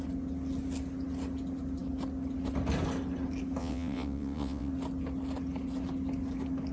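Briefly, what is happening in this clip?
Cat biting and chewing a cloth kicker toy: faint scattered crunching clicks over a steady low hum.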